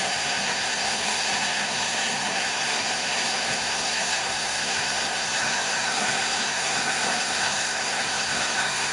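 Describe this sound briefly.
Heat gun blowing a steady rush of hot air with a faint steady whine, melting the beeswax coating on a restuffed paper capacitor.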